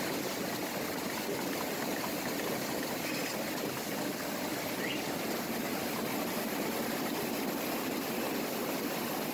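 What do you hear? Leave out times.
Roland RFK3B sheetfed offset printing press running, a loud steady mechanical din.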